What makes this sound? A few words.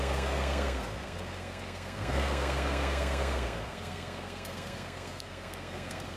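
truck engine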